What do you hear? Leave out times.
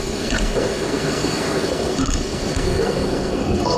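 Heng Long T-90 1/16 RC tank: a few light clicks.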